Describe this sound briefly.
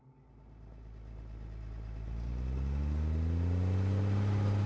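New Holland T6080 tractor's six-cylinder diesel engine.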